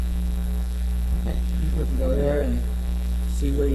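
Steady electrical mains hum, with a faint, quiet voice coming in about two seconds in and again near the end.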